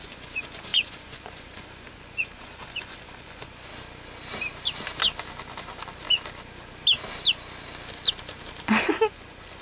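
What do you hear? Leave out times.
Young Pekin bantam chicks peeping faintly in short high chirps, a quick run of them early and scattered single peeps after, amid light clicks and taps.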